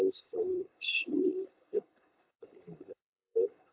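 A man's voice over a failing video-call connection, broken into short garbled fragments with no intelligible words, with two brief high chirps in the first second and a half. The choppiness comes from the internet connection dropping.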